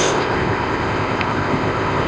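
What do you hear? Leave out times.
Motorized target carrier running along its overhead track, carrying a paper target downrange, over a steady rush of background noise.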